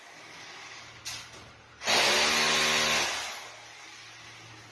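Handheld electric drill boring into a wall: one burst about two seconds in, the motor running at full speed for about a second and a half and then winding down, with a short click a moment before.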